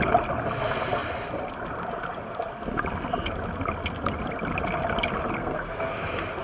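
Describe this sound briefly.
Scuba breathing heard underwater.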